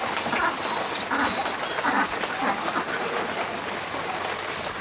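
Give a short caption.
Cricket chirping, a steady, high, rapidly pulsing trill, with faint rustles and clicks from the pen.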